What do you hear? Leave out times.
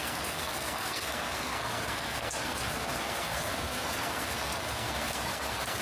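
Steady rain falling: an even hiss with scattered ticks of drops.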